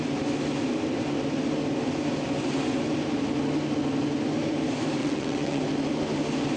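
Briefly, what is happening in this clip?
Ferrari's 2016 Formula 1 power unit, a 1.6-litre turbocharged V6 hybrid, fired up on the test bench.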